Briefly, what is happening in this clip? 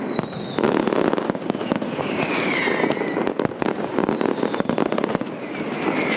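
Aerial fireworks display: a dense run of rapid bangs and crackling from bursting shells.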